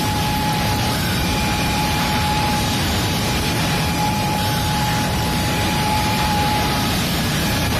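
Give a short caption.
Sawmill production-line machinery running: a loud, steady din of electric motors, chain drives and board conveyors, with a steady whine over it.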